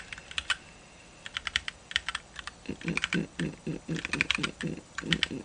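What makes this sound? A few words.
keyboard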